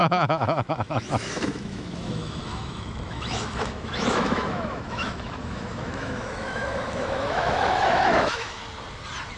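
Large-scale electric RC truck's brushless motor whining under throttle, its pitch rising and falling as it speeds over the dirt track. It ends in a steadier rising whine that cuts off suddenly near the end.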